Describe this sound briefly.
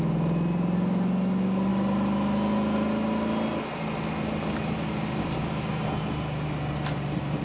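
Chevrolet Z71 pickup truck's engine, heard from inside the cab over steady tyre and road noise.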